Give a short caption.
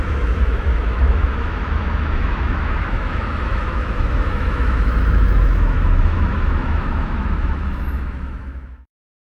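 Steady outdoor background noise beside a railway line: a low rumble under a steady rushing hiss.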